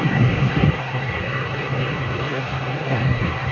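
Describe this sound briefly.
XCMG XCT60 truck crane's diesel engine running steadily while the crane lifts a steel duct section.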